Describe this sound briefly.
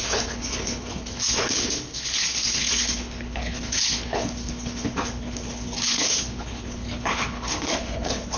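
Dog panting and sniffing as it noses and paws a Kong Wobbler, a weighted hard-plastic treat toy, across a hard floor. The toy knocks and tips with kibble rattling inside, in irregular bursts.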